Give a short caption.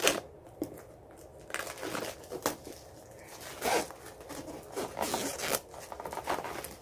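Plastic shrink wrap being torn and peeled off a diamond painting kit package, crinkling and crackling irregularly.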